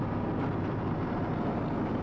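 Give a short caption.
Motor grader's diesel engine running steadily under load as the grader pushes shoulder gravel with its blade.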